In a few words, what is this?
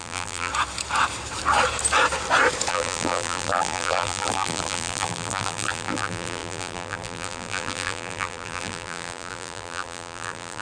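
dog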